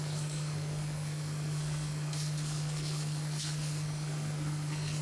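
Steady low electrical hum, with a few faint brushing sounds from a watercolour brush stroking across paper, the clearest about two and a half and nearly three and a half seconds in.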